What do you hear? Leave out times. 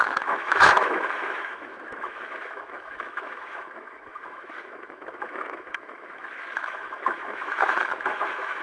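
Sea kayak being paddled through choppy water: paddle blades splashing in and water slapping and gurgling against the hull.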